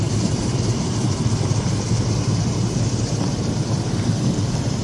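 Steady hiss of a wallpaper steamer boiling and pushing steam through a wooden steam-bending tube.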